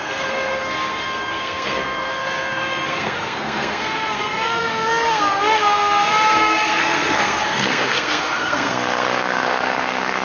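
Electric ducted fan of a STARMAX F-35 Lightning II radio-controlled model jet, whining in flight. It holds a steady pitch at first, then from about a third of the way in it wavers and swoops up and down as the jet climbs and banks, and it is loudest around the middle.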